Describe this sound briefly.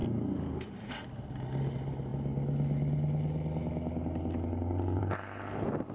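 Scania R620's 16-litre V8 truck engine pulling away.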